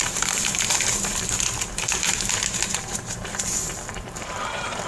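A plastic sachet of powdered seasoning crinkling and ticking as it is shaken out over a simmering wok: a quick, irregular run of clicks for about three and a half seconds, then only a faint steady hiss.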